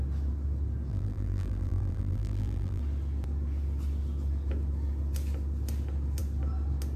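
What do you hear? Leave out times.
Steady low hum of a running Isuzu 8 kVA diesel generator.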